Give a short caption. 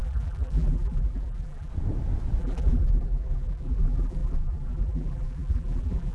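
Wind buffeting the camera microphone: a loud, low rumble that rises and falls in gusts.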